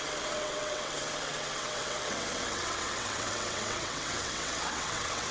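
Linde forklift truck's engine running steadily under a broad hiss as it carries a paper reel in its roll clamp; the engine note changes about two seconds in.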